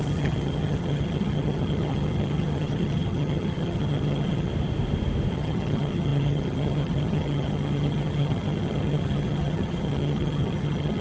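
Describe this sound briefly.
Steady car cabin noise while driving: low engine and tyre rumble heard from inside the car, with a faint steady high-pitched whine.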